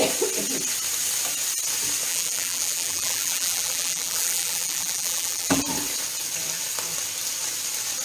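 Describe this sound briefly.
Oil sizzling steadily in a frying pan of garlic, anchovy and chili soffritto, with a few short knocks of a utensil against the pan.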